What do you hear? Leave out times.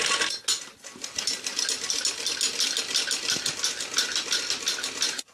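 Domestic sewing machine stitching lace onto a net frill with a fast, even clatter.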